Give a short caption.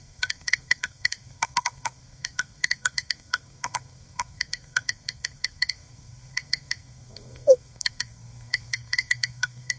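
Smartphone touch-keyboard key-press clicks in fast runs of typing, with five short pops between the runs, one each time a chat message is sent.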